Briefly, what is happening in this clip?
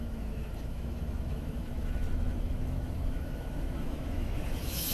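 Bus engine and road noise heard from inside the passenger cabin while driving: a steady low rumble with a faint hum.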